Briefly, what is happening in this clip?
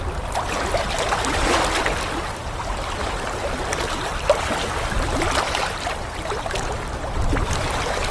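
Aquarium water bubbling and trickling steadily, with irregular small pops of rising air bubbles.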